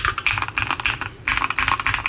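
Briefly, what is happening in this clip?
Fast typing on Keychron Q11 mechanical keyboards.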